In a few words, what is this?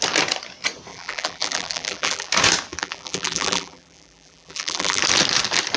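plastic packaging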